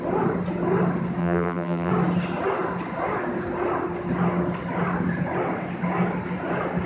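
Corrugated-board production line and stacker conveyor running: a continuous loud machine drone with a steady low hum under a busy mechanical rumble.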